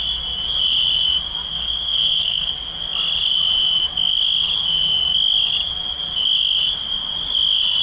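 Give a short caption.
Night chorus of crickets chirping: a continuous high-pitched trill that pulses in regular beats.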